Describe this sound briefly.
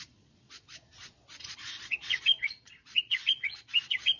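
Bulbuls calling.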